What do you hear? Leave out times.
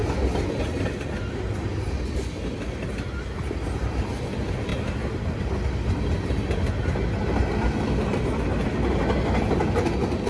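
Mixed freight train's cars rolling past: a steady rumble of steel wheels on the rails, with the clack of wheels over rail joints.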